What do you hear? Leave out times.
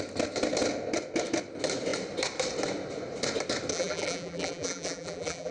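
Airsoft gunfire.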